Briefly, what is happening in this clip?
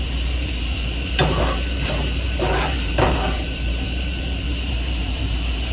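A few light knocks of kitchenware, four in all.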